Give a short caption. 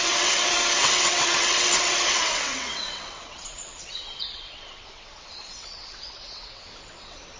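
Electric hand mixer whipping cream in a glass bowl.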